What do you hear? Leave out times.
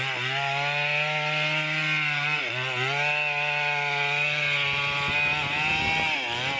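Large two-stroke chainsaw cutting through wood at high revs, its engine pitch repeatedly sagging and recovering as the chain bites.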